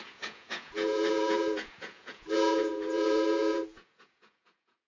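Steam locomotive chuffing in a steady rhythm of about three beats a second, its whistle blowing twice, a short blast and then a longer one. The chuffing then fades away.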